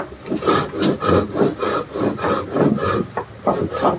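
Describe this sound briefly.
Marker pen drawn across a bare wooden sofa armrest.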